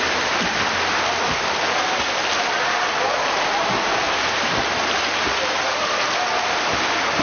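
Splashing of several swimmers stroking and kicking through the water of a swimming pool: a steady, unbroken wash of water noise.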